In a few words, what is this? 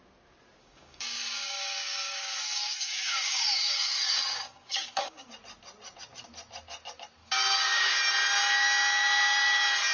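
power tool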